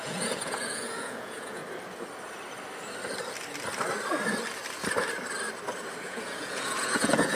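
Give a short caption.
Radio-controlled monster trucks racing on a dirt track: motor whine and tyres churning through dirt over a steady hiss, with a few sharp knocks as they land jumps.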